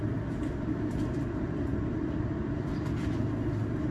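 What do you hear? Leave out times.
Steady fan hum with scattered light clicks and rustles as leafy greens are handled on a kitchen counter.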